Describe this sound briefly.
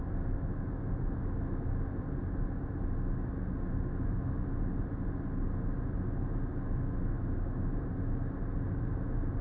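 Steady cabin noise of a car cruising at motorway speed, heard from inside: engine hum under a constant wash of tyre and road noise, unchanging in level.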